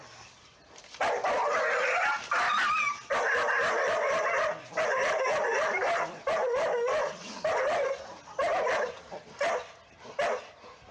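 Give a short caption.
Dogs fighting, with a dog barking over and over.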